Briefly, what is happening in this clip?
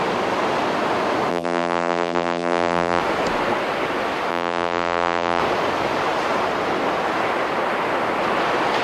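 Ocean surf breaking on a beach: a steady rush of waves that swells and eases.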